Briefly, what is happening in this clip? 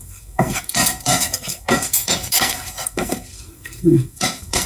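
Wooden spatula stirring rice in chicken broth in a pot, knocking and scraping against the pot's sides and bottom.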